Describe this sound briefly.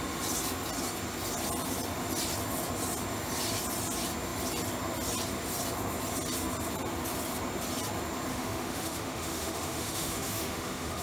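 Pressure washer spraying a steady, loud jet of water through a rosebud-torch-heated mono-tube boiler steam attachment.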